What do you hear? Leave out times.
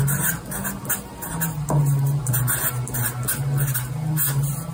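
Felt-tip marker writing on paper: faint, short scratching strokes over a low hum.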